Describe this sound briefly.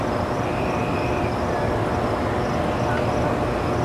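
Outdoor background.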